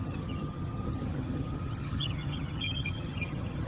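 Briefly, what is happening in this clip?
A distant electric RC model plane in flight, an E-flite Cirrus SR22T.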